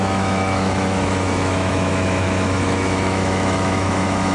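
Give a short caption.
Light airplane's piston engine and propeller running at high power, heard from inside the cockpit, during takeoff and climb-out.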